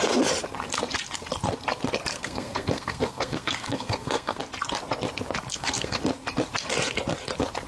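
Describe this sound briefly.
Close-miked mouth sounds of eating black bean sauce noodles.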